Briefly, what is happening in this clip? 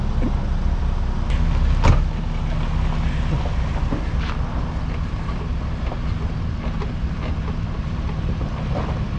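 Jeep Grand Cherokee Laredo's V6 engine running steadily as the SUV moves slowly over gravel.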